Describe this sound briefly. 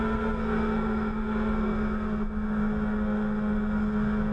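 Sport motorcycle's engine running steadily at cruising speed, with wind noise.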